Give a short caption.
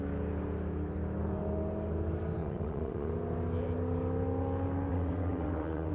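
Tuned HSV GTS V8 engine pulling hard.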